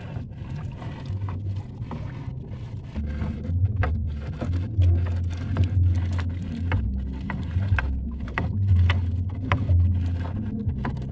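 Water dripping and splashing at the side of a small outrigger fishing boat, over a steady low rumble. From about three seconds in, many short, pattering drips and splashes come in quick, uneven succession.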